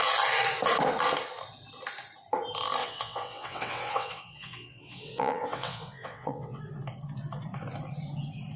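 Handling noise as a nylon cable tie is wrapped around a small plastic diaphragm pump on a plywood board: sharp knocks and clatter with scratchy rustling, then a run of small quick ticks in the last few seconds as the tie is pulled tight.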